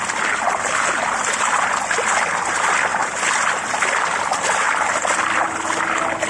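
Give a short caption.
Running water splashing steadily, an even rushing hiss.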